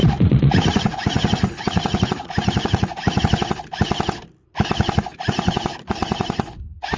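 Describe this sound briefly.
Battery-powered airsoft MK46 light machine gun firing fully automatic: a rapid, even chatter of the electric gearbox cycling. It fires in a long stream.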